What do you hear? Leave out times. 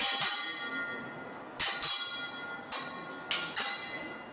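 Teppanyaki chef's steel spatula and knife striking each other and the griddle in a rhythmic show routine.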